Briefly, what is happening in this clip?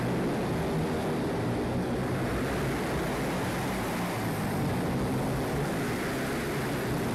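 Several pit bike engines revving hard and constantly, rising and falling in pitch as the bikes accelerate and brake around the track, loud throughout with no let-up.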